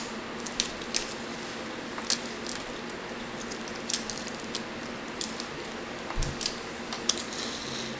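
Boiled crawfish and crab shells being cracked and peeled by hand, a scattering of sharp snaps and crackles over the steady hum of a box fan. A dull thump about six seconds in is the loudest sound.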